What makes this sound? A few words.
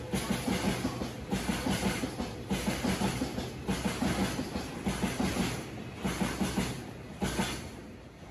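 freight train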